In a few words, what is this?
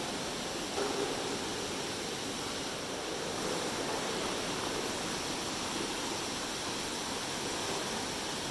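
running water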